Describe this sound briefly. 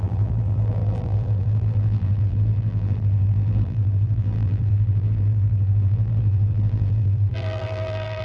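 Freight train's coal hopper cars rolling past, steel wheels rumbling on the rails.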